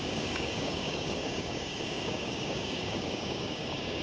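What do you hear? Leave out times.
Boeing C-17 Globemaster III's four Pratt & Whitney F117 turbofan jet engines as the airliner-sized transport lands.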